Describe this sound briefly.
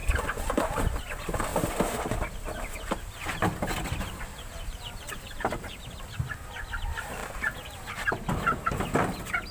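Chickens clucking and chirping.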